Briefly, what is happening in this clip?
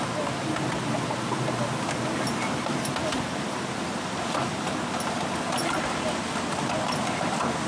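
7¼-inch gauge miniature train running along its track: the car's wheels click irregularly over rail joints, sometimes in quick clusters, over a steady rumble of the ride.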